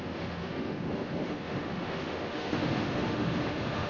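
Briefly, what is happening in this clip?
Freight train's covered and coal hopper cars rolling past, a steady rumble of steel wheels on rail over a constant low drone.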